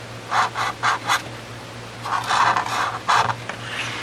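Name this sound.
marker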